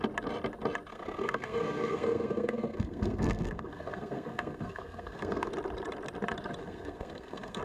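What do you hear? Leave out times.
Sailing yacht underway through a turn: wind and water rush past while the crew haul sheets and crank a winch, with irregular rattling and scraping of lines and deck hardware.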